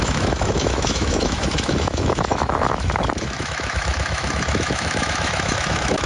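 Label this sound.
tractor engine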